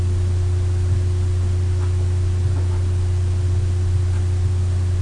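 Steady low electrical hum with a faint higher steady tone above it: room tone.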